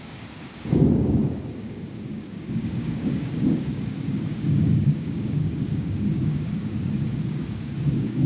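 Thunder: a sudden loud clap about a second in, then a low rumble that rolls on and swells again twice, over a steady hiss of rain.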